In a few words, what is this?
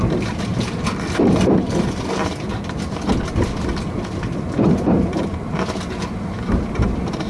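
train wheels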